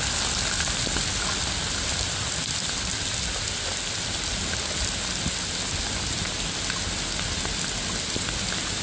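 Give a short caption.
Steady rain falling.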